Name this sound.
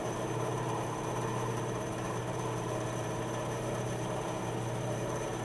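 band saw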